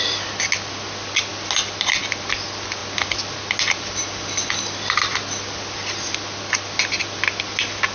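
Irregular small clicks and scrapes of a screwdriver prying at the pinned metal plate of a small microwave-turntable synchronous motor.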